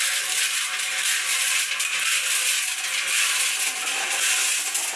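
SMW mini electric concrete mixer running, its steel drum turning a load of crushed stone and cement so that the mix tumbles and rattles steadily against the drum and its blades.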